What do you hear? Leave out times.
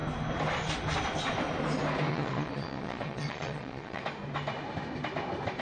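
An Indian Railways passenger train runs past on the track beside the platform.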